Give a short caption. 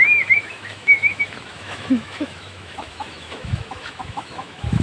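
A person whistling to call a young pet starling: a quick run of short rising whistles, a pause.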